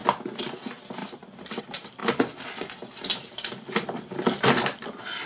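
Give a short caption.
Irregular clicks, taps and rustles from hands handling cables and a laptop power adapter on a workbench.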